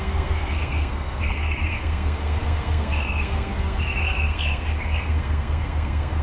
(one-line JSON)
{"title": "Green Lane, La Canada, CA - Midmorning Suburban Sounds", "date": "2018-06-20 10:30:00", "description": "Midmorning Birdsong, including a Spotted Towhee, and construction sounds in a suburban development on a south slope of the San Gabriel Mountains in California.\nSchoeps MK2 omni capsules splayed out 90 degrees into Nagra Seven.", "latitude": "34.22", "longitude": "-118.20", "altitude": "485", "timezone": "America/Los_Angeles"}